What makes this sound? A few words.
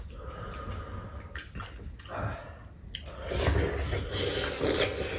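slurping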